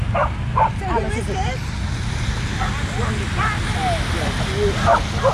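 A dog barking: two barks about half a second apart near the start, then three in quick succession near the end. Behind them are people's voices and a steady low rumble.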